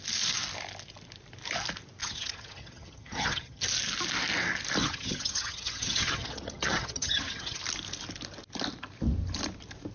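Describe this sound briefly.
Hands kneading and squeezing slime, giving fast crackling clicks and squelches as trapped air pops. Later, clear slime packed with foam beads (floam) is pressed, crunching and crackling. There are two brief silences where one clip gives way to the next.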